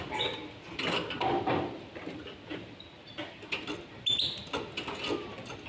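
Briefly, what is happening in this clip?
Canaries pecking at a broccoli floret and shuffling on a wire cage floor: irregular clicks, taps and scuffs, with a few brief high peeps.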